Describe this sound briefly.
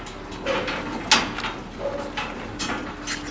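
Steel rebar being handled and tied at its crossings: irregular metallic clicks and knocks as the bars clink against one another, with a few sharper, louder knocks among them.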